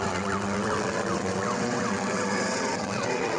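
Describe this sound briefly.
A modified 4x4's engine running at high revs as it ploughs through deep mud. Its pitch climbs slowly.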